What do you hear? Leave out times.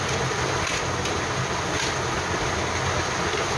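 Bamboo being worked by hand.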